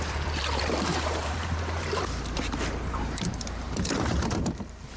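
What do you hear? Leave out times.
Water sloshing around a kayak's hull on open water.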